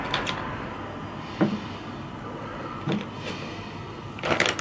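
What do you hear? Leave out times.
Metal kitchen tongs clicking and tapping against a ceramic bowl in several short flurries of rapid clicks, with single taps between them, as pieces of pickled leek are set into the bowl.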